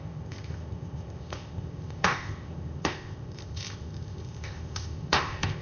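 Eggs tapped and cracked against the rim of a stainless steel bowl: a few sharp taps, the loudest about two seconds in, over a steady low hum of room noise.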